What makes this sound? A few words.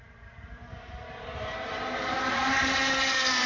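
race car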